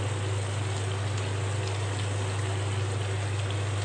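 Chicken in thick pepper masala sizzling steadily in a pan: a continuous frying hiss, over a steady low hum.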